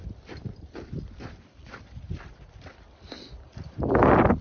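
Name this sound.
footsteps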